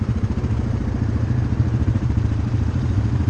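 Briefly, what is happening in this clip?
ATV engine running while riding along a dirt trail.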